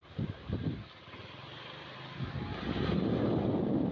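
Wind buffeting the phone microphone over the running noise of a moving vehicle, a rough rumble that grows louder about halfway through.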